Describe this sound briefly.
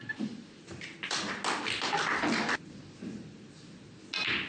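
Snooker balls clicking.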